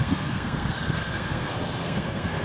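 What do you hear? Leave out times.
Antonov An-225's six turbofan engines running loud on the landing roll. It is a steady rush of jet noise.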